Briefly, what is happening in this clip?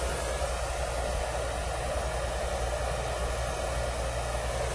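Handheld blow dryer running steadily with an even whoosh and low hum, blowing on freshly applied Pros-Aide adhesive to dry the glued edge of a bald cap.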